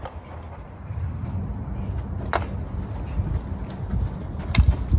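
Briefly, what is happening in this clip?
Field hockey sticks knocking against the ball and against each other: a handful of sharp, irregular clacks.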